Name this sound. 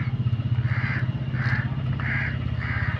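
crow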